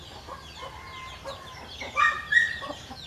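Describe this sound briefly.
Small birds chirping quickly and repeatedly.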